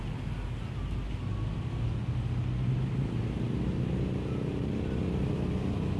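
Street traffic: a motor vehicle's engine running close by, growing louder through the middle and easing off toward the end.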